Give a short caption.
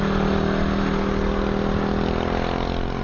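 Sport motorcycle engine on a circuit, its pitch climbing and falling again and again as it revs out, shifts and slows for corners.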